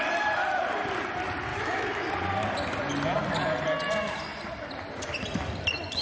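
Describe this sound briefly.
Basketball game in a gym: the ball bouncing on the hardwood court with several sharp knocks, amid voices calling out, all echoing in the large hall.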